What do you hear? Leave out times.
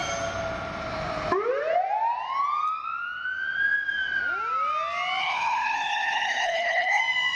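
Fire truck sirens.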